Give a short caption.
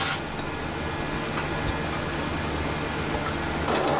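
Steady low machine hum in a kitchen.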